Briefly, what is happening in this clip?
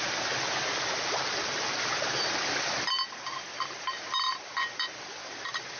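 Steady rush of running water.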